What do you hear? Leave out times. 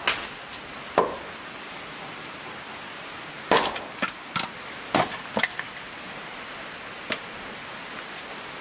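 Axe chopping and splitting firewood on a log: a series of sharp, irregularly spaced blows with the wood cracking and splintering.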